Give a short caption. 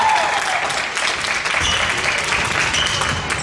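A basketball bouncing on a hardwood gym floor, with rubber sneakers squeaking on the court in short arching squeaks and voices calling out, echoing in the large gym.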